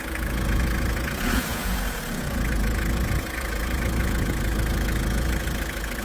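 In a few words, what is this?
diesel engine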